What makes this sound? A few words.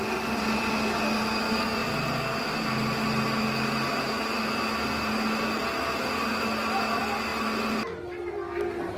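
blender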